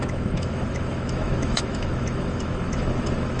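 Steady low hum of an idling vehicle engine with a background rush of wind, faint regular ticking, and one sharp click about one and a half seconds in.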